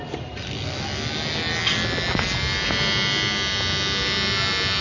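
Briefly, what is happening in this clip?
Repaired cordless hair trimmer running.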